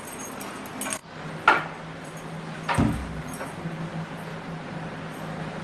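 Handling sounds in a quiet room: a sharp clink about one and a half seconds in, then dull thumps about three seconds in and again at the end, over a faint steady hum. The background noise cuts off abruptly about a second in.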